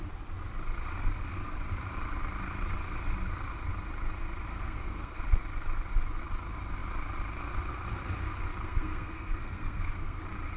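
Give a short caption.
Motorcycle riding along a rough dirt track, heard mostly as low wind rumble on the microphone that swells in irregular gusts, with the bike's running drone fainter underneath.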